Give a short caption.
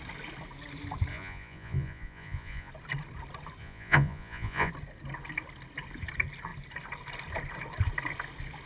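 Water slapping and splashing against the hull and outrigger floats of a wooden sailing canoe under way, with frequent sharp knocks.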